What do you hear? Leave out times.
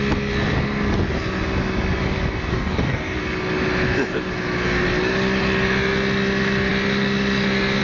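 Speedboat outboard motor running steadily at speed, towing a rider.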